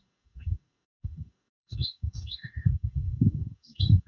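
Small birds chirping in short, high, repeated calls, over irregular low thuds and rumbling on the microphone that are loudest about three seconds in.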